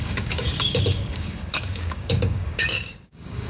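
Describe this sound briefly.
Steel ladle stirring and scraping a sev and chutney mixture in a stainless-steel bowl, with repeated metal-on-metal clinks, over a steady low rumble of street traffic.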